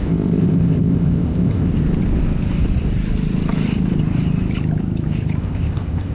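Strong wind buffeting the microphone: a steady, loud low rumble, with a few faint ticks over it.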